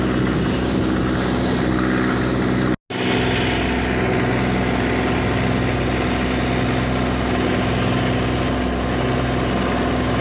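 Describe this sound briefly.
A flatboat's Mitsubishi 4DR5 four-cylinder diesel engine running steadily under way, with water rushing past the hull.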